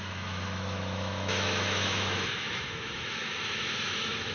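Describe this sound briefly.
A JCB Fastrac tractor engine runs under load pulling a trailer.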